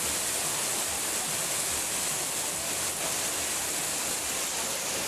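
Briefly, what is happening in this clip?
Rain falling on and around a tent canopy: a steady, even hiss.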